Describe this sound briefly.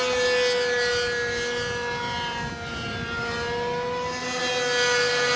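Single-cylinder engine of a radio-controlled model airplane flying overhead: a steady, high-pitched buzzing whine.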